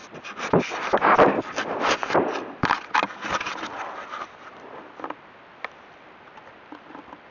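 Close knocks and scrapes of a black bear handling a trail camera, its body right on the microphone, for about five seconds; the camera is knocked over. Then only faint scattered rustles.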